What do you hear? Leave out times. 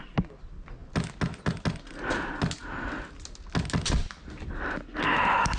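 Airsoft rifle, a Wolverine MTW running on high-pressure air, firing rapid bursts of sharp shots.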